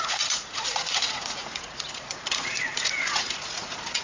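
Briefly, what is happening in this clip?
Bastard swords clashing and plate armour clanking in an armoured sparring bout.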